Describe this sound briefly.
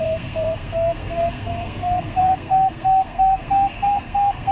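Glider variometer's audio tone over cockpit airflow hiss.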